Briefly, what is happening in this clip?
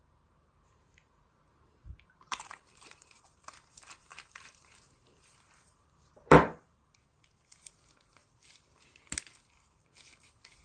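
Crinkling and crunching handling noise in a small room.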